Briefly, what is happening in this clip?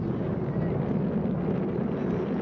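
Wind buffeting the camera microphone, a steady low rumble, with a murmur of crowd voices beneath it.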